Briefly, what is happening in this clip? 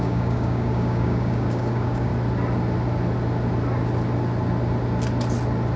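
Steady low machine hum, with a few faint short clicks scattered through it.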